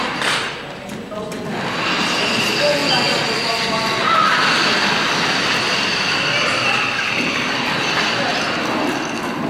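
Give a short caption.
Indistinct chatter in a large hall, with floor shuffleboard discs sliding across the wooden floor and a few sharp knocks as discs strike.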